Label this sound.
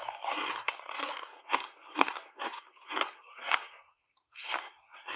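ice chewing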